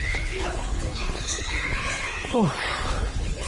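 A rooster crowing: arching pitched notes that end about two and a half seconds in with a loud, sharply falling note.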